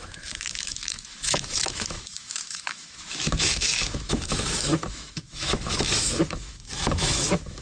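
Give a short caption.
A kitchen knife slicing a raw onion on a plastic cutting board: a run of irregular knocks and crisp crunches as the blade cuts through and meets the board.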